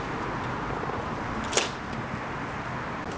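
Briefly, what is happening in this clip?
Footsteps thudding down metal stairs over a steady wash of city traffic noise.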